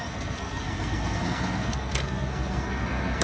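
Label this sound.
car engine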